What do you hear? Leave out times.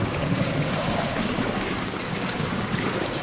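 A spotted seal gnawing and shoving its muzzle through snow, a rough crunching and scraping.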